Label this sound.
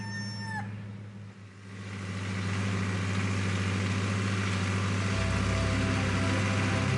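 rooster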